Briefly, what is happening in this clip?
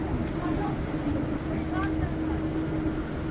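Indistinct voices of people talking beside a stopped tram, over a steady low hum with a few light clicks.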